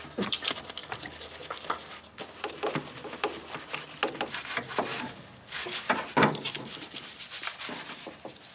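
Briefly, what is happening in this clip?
Brush scrubbing a soapy engine bay, with irregular scratchy strokes and clicks.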